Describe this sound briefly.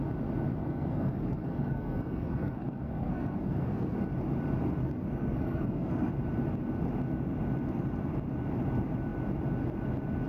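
Steady cabin noise inside an airliner in flight: an even low rumble of engines and rushing air, with a faint high steady whine running through it.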